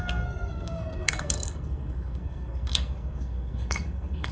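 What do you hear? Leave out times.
A few sharp clicks of hard plastic toy pieces as a baby macaque handles and mouths a plastic puzzle ball, over a steady low hum.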